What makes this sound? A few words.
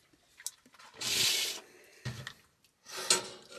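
frying pan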